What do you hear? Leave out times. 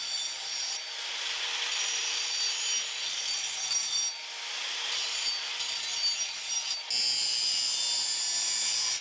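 Electric angle grinder running with an abrasive disc ground against a steel cleaver blade: a steady motor whine under a harsh rasping of disc on metal.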